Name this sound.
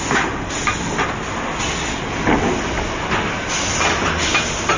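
sanding machine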